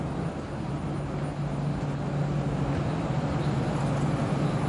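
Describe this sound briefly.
Steady machine-room drone of an AXE10 telephone exchange's equipment hall: ventilation and cooling air rushing with a low hum.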